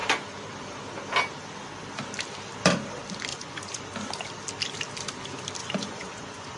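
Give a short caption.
A spoon stirring thin, watery sauce in a pan: liquid sloshing over a steady hiss, with scattered short knocks and clicks as the spoon meets the pan.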